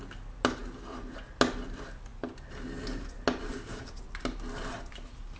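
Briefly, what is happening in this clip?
Glue tape roller pressed and dragged over paper, giving a series of sharp clicks with a low scraping rub between them. The roller is stiff and hardly rolls, its tape twisted into an extra loop.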